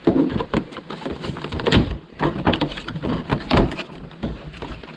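Clear plastic and cardboard packaging of a pair of motocross goggles being opened by hand: irregular crackles, clicks and scrapes of the stiff plastic box and card flaps. The loudest snaps come about two seconds in and just before four seconds.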